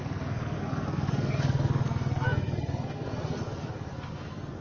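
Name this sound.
motor vehicle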